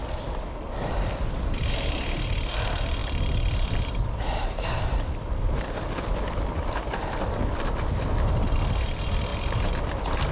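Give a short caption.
Wind buffeting a head-mounted action camera's microphone, mixed with tyre rumble from a road bike rolling over a rough country lane.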